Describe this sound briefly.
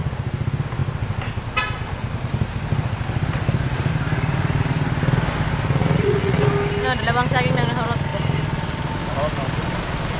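A small engine running steadily with a low rumble.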